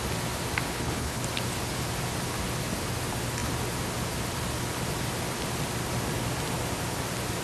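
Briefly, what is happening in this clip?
Steady hiss with a faint low hum.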